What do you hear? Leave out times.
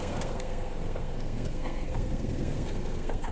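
Flatbed tow truck's engine idling with a steady low rumble, heard from its cab.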